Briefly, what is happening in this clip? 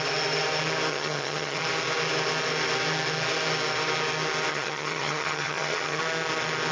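Octocopter's eight electric motors and propellers running steadily in flight, heard from on board the camera-carrying multirotor: a continuous buzzing drone with a steady high whine on top.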